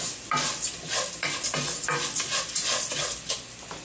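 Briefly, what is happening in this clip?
Wooden spoon stirring and scraping dry rice grains around a nonstick pot as the rice toasts in hot oil, in irregular spells of clicks and scrapes with short pauses between. A light sizzle of the frying rice runs underneath.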